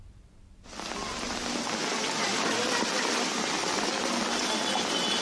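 Heavy rain falling on a flooded street, a steady hiss that comes in about a second in and slowly grows louder.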